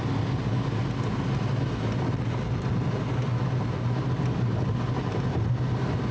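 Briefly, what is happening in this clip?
Car cruising at highway speed, heard from inside the cabin: a steady low drone of engine and road noise.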